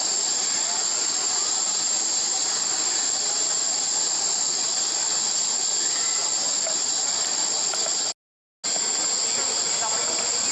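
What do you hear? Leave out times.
Steady high-pitched drone of a forest insect chorus, cicadas or crickets, with no break in its pitch.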